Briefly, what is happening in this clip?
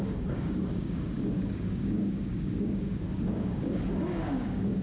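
Several sportbike engines idling together inside a garage, a steady, dense rumble.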